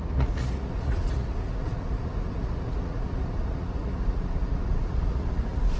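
Steady low engine hum, with a few faint clicks near the start and near the end.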